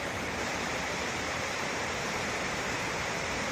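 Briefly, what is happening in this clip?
Rapids of a forest stream rushing over boulders: a steady, unbroken rush of white water.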